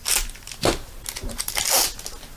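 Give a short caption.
A 2022 Panini Absolute Football foil card pack being torn open by hand, its wrapper crinkling, with a handful of short rips.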